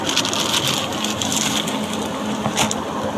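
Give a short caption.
Clear plastic saree packaging crinkling and rustling as a saree is pulled out of it and unfolded.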